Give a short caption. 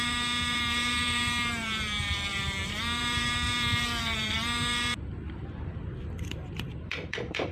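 Small pen-style electric rotary tool whining steadily.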